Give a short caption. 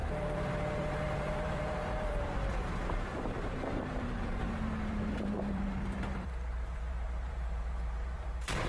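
Box truck heard from inside its cab.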